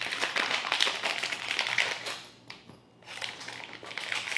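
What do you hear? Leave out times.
Clear plastic packaging bag crinkling as it is handled, in two long stretches with a short pause between them.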